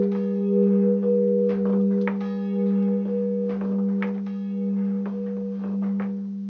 Rue de l'Abbé Fleury, Saint-Victor-de-Buthon, France - St-Victor de Buthon - Église St-Victor et St-Gilles
St-Victor de Buthon (Eure-et-Loir)
Église St-Victor et St-Gilles
Volée cloche 2